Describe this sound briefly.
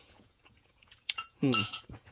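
Eating sounds: a spoon clicking and clinking against a paper ice cream cup, with mouth sounds of tasting.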